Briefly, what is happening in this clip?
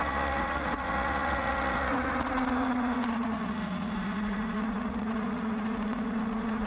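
Onboard engine of a vehicle lapping a race track, running hard and steady with wind rush.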